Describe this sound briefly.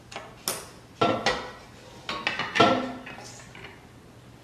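Aluminium extrusion frame parts, brackets and hand tools clinking and knocking against a granite countertop as they are handled.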